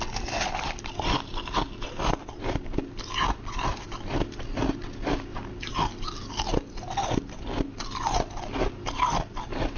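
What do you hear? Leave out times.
Hard ice being bitten and chewed: a dense, continuous run of sharp cracks and crunches.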